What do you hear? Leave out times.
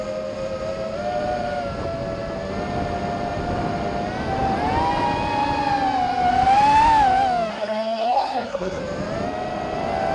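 Electric motors and propellers of a small camera drone whining steadily, the pitch wavering up and down as the throttle changes.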